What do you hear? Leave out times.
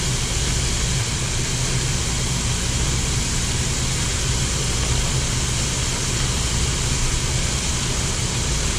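Battered shrimp sizzling steadily in hot oil in an electric deep fryer, with a low hum underneath.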